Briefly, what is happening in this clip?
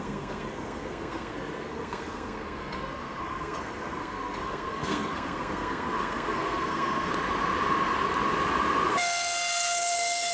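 EP2K electric locomotive approaching, growing louder.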